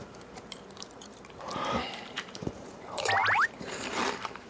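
Someone eating corn-flake cereal in milk with a spoon: wet munching and crunching with small clicks of the spoon against the bowl. A short, louder squeaky sound comes about three seconds in.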